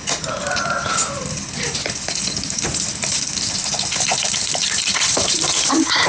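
Sliced shallots and garlic sizzling in hot oil in a frying pan, with a wooden spatula clicking and scraping against the pan. The sizzle grows louder past the middle.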